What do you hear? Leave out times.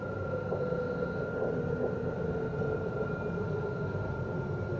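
Interior of an Alstom Citadis tram running on its rails: a steady low rumble with a steady high whine and a lower motor whine that slowly falls in pitch.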